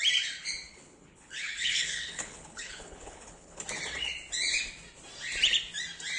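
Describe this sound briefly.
A colony of cockatiels chirping and calling in rapid, overlapping bursts, with wing flaps as birds flutter between perches.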